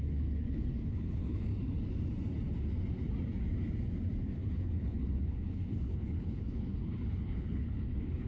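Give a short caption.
Union Pacific intermodal freight train rolling past at speed, a loud steady rumble of wheels on rail.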